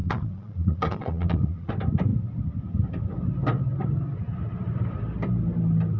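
Irregular metallic clicks and clinks of hand tools working at the front of a 2L engine while its timing belt is being removed, over a steady low rumble.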